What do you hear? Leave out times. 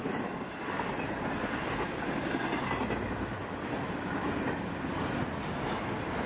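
CSX intermodal freight train passing at speed. The diesel locomotives' engines drone as they go by.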